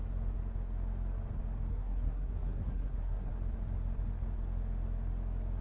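Corvette LS2 V8 idling steadily, a low even hum heard from inside the cabin.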